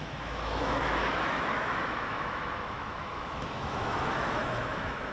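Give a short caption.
Road traffic.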